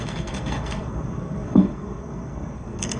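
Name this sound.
drink can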